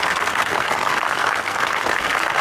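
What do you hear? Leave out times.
A large crowd of young men clapping hard together: dense, continuous applause.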